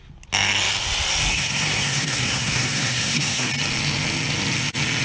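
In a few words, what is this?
angle grinder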